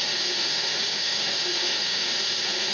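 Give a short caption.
MIG welding arc from an R-Tech MIG180 inverter welder with a spool gun feeding 0.8 mm wire into aluminium, burning steadily and evenly at a well-set voltage and wire speed. This is the sound of a clean weld.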